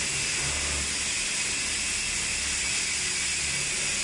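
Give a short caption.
CNC vertical machining center milling steel mug-die cores.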